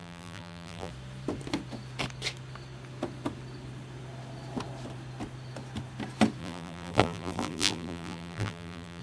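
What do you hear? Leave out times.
Scattered knocks and clicks of a person handling an SUV's door and body.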